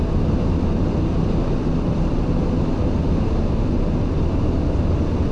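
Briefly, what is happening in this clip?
Van's heater fan blowing at full speed to keep the windscreen clear of frost: a steady rushing noise that does not change, over a low rumble from the van driving.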